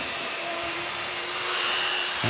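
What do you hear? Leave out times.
Dremel rotary tool with a small drill bit running steadily with a high whine, drilling into a plastic boss.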